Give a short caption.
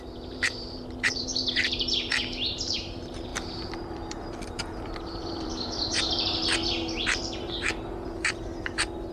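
A Fiskars utility knife carving shavings off a stick of fresh wood.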